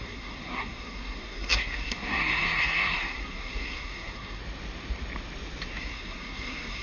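Water splashing as a hooked perch is pulled from the surface, a sharp splash about one and a half seconds in followed by about a second of splashing, over a low steady rumble.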